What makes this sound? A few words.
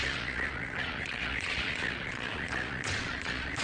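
jump rope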